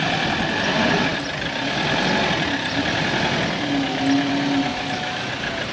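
A motor running steadily. A faint tone in it wavers slightly in pitch.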